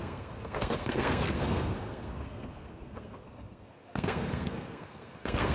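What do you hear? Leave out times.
Aerial firework shells bursting in a dense barrage.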